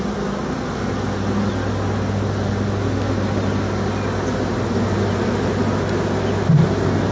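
Honeybee swarm buzzing steadily while clustered on a hive box, a low even hum. One short thump near the end.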